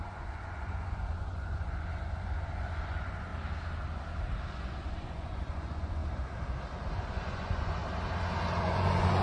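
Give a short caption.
A road vehicle passes on the highway.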